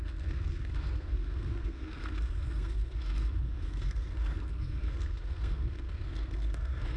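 Wind buffeting the microphone of a camera carried on a moving bicycle, a steady low rumble.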